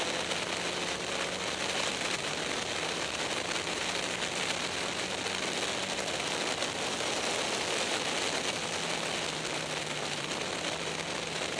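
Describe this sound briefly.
Onboard sound of a Caterham SP/300.R sports-racing car lapping a track. The engine runs at speed with a fairly steady note that steps and glides in pitch a few times, under a continuous rush of wind in the open cockpit.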